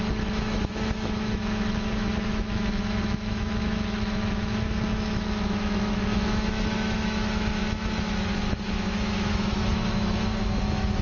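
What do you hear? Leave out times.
Six brushless motors and propellers of a DJI F550 hexacopter humming steadily in flight, heard from a camera mounted on the airframe.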